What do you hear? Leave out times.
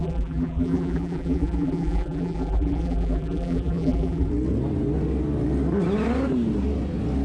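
Sport motorcycle engine revved in sharp up-and-down blips several times, with a steady engine drone underneath through the latter half.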